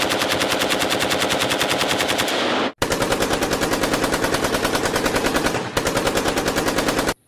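Rapid automatic gunfire at about ten shots a second, in two long bursts of roughly three and four seconds, the second briefly interrupted near its end.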